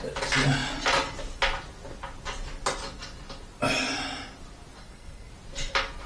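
Scattered clicks, knocks and scrapes of hands working inside a sheet-metal Broan 655 heater-fan housing in the ceiling, fumbling blind for a plug connector.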